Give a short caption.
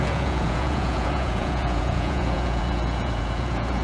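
The Cummins C8.3 six-cylinder turbo diesel of a 1995 Ford L8000 truck running.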